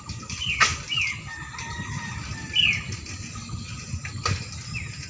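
Outdoor birds chirping: a few short, falling calls and some fainter chirps. Under them is a steady low rumble, and two sharp clicks come about a second in and near the end.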